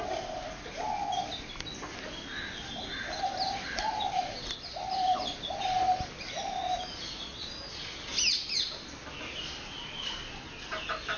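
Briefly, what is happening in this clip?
Cochin bantam chickens calling: scattered clucks and chirps.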